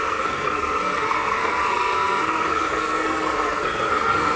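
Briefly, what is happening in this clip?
Handheld battery-powered saw cutting through a dead avocado tree trunk. It makes a steady motor whine that wavers in pitch as it bites. It runs in three bursts.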